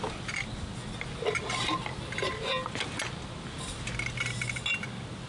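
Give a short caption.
Stanley Adventure stainless steel cook pot and its lid clinking and scraping as they are handled and the nested cups are taken out: a scatter of sharp metal clinks, some with a brief ring.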